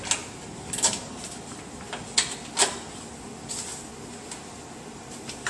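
Foam bumper support being handled and pressed onto a car's front bumper beam: a handful of scattered light knocks and clicks of foam and plastic against the beam, over a steady low hum.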